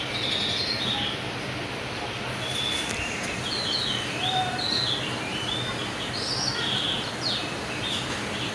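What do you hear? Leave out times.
Small birds chirping and twittering busily, faint, over a low steady hum.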